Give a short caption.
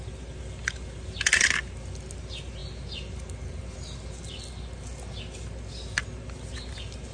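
Pliers working at the corroded end of a heavy-gauge winch ground cable: scattered small clicks and snips.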